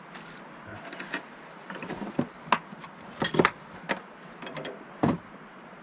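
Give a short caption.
Metal hand tools clicking and clinking against steel while a dozer's hydraulic lift cylinder is worked on at its mount.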